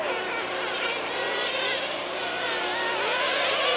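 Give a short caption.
Several small nitro (glow-fuel) engines of radio-controlled racing sedans buzzing at high revs, their overlapping notes rising and falling continually as the cars accelerate, brake and lap the track.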